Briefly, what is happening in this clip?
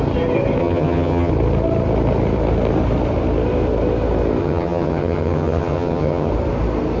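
Steady vehicle noise with indistinct voices.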